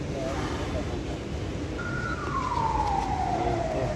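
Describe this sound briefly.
An emergency vehicle's siren wailing.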